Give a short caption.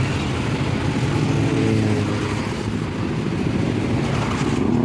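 Busy city-street traffic: cars and motorcycles driving through an intersection.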